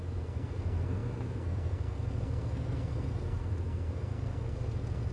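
Hino 500 truck's diesel engine idling steadily, a low, even drone heard from inside the cab.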